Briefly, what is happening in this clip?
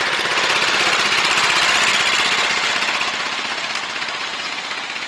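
Petrol-engined miniature railway locomotive hauling passenger coaches past.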